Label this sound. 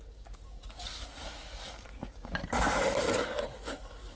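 shovel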